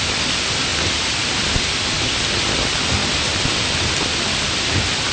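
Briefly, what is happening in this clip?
Steady, even, high hiss with a few faint scattered ticks.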